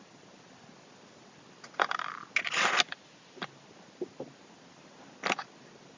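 Handling noise from fingers working ash and super glue into a hole in a PVC pipe: a scratchy rubbing burst about one and a half seconds in, a few small clicks, then one more short sharp scratch.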